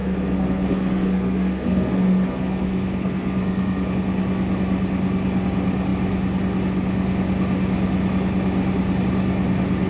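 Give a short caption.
Csepel horizontal machining center running.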